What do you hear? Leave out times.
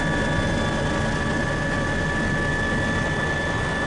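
Helicopter cabin noise in flight: a steady engine and rotor drone with a constant high whine over it.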